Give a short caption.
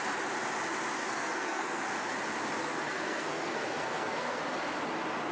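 Steady running noise of a standing diesel passenger train at the platform.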